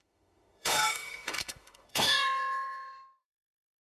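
Two loud metallic clangs about a second and a quarter apart, with a few quick clinks between them; the second clang rings on with a clear tone for about a second before fading.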